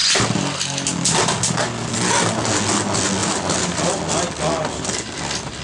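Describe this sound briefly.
Plastic Beyblade Burst spinning tops in a plastic stadium.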